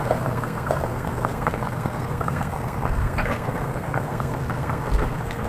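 Sinigang broth boiling hard in a stainless pot: a steady bubbling and crackling.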